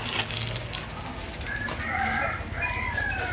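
A rooster crowing faintly in the background: one long, wavering call starting about one and a half seconds in.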